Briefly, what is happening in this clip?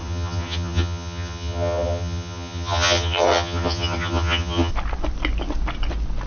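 Close-miked chewing and biting of malatang with its wide, chewy glass noodles and tapioca balls.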